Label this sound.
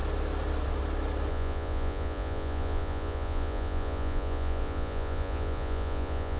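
truck engine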